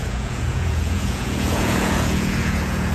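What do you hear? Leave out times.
Road traffic passing out of sight.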